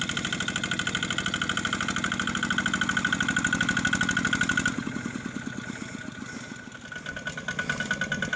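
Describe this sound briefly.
Single-cylinder diesel engine of a two-wheel walking tractor chugging steadily under load as it hauls a loaded rice trailer through mud.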